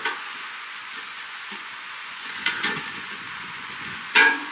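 Steel pipe-oven door being unlatched by hand: a few light metal clicks, then a sharper metallic clack near the end as the latch lets go and the door opens.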